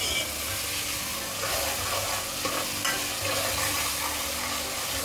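Onion and spice masala sizzling as it fries in oil in an aluminium pot, stirred and scraped with a steel ladle, with one sharp clink of the ladle on the pot about three seconds in.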